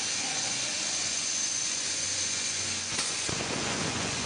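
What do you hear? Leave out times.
Fiber laser cutting machine with a Raytools head cutting a steel plate: a steady hissing rush of gas and air from the machine.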